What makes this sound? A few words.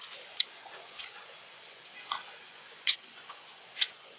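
monkey chewing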